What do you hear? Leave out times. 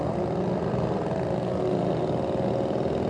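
Small two-stroke gas chainsaw running steadily, its chain spinning.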